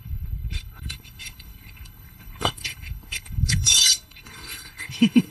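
Scattered clinks and knocks of utensils being handled, with one loud, sharp ringing clink a little over three and a half seconds in.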